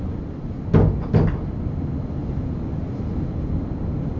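Two short knocks, about half a second apart, over a steady low room rumble.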